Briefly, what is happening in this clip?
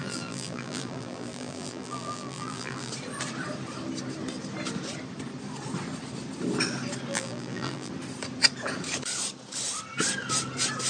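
Steel trowel and foam float scraping and rubbing wet cement render over a brick stove body, in quick repeated strokes.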